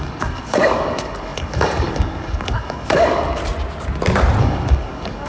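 Tennis ball being struck and bouncing in a rally on an indoor court: sharp hits about once a second, each trailed by a short ring in the hall.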